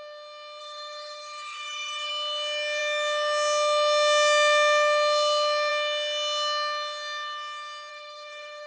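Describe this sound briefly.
Rotating electromechanical outdoor warning siren sounding a steady, unwavering tone.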